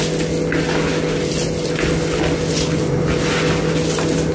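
A hand kneading minced mutton with roasted gram powder in a plastic bowl: faint, irregular squishing over a steady low hum.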